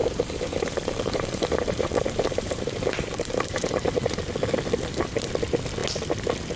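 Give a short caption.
Water and porcupine meat boiling hard in a can cooker pot over a campfire.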